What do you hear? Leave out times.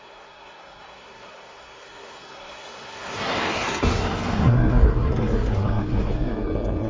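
Crash-test impact soundtrack for a rear barrier crash.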